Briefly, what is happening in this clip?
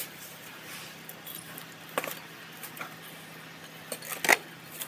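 Steel mason's trowel scraping and tapping on bricks and wet cement mortar while bricks are laid.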